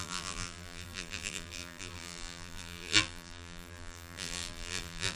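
Filleting knife scraping along a fish's bones: a run of short scratches, with one sharper click about three seconds in.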